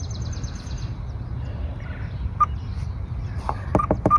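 Worx Landroid robotic mower's control-panel keypad beeping as its buttons are pressed. There is a single short beep about two and a half seconds in, then a quick run of about five button clicks, each with a beep, near the end.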